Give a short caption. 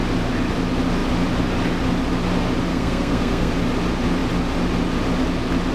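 Steady machine hum with an even rushing noise, like a running fan, unchanging throughout.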